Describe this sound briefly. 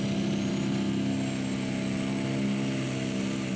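Turbocharged diesel engine of a John Deere Pro Stock pulling tractor running flat out through a pull.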